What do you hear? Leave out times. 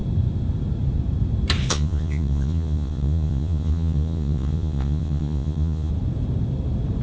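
Steady low rumble of wind buffeting the microphone.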